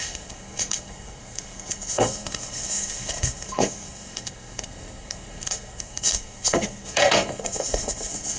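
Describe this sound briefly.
Knife blade slitting the seal along the edge of a small cardboard product box, with scattered sharp clicks, scrapes and taps as the box is handled.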